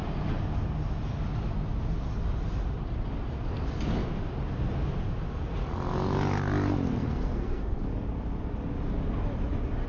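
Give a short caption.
Street traffic over a steady low rumble.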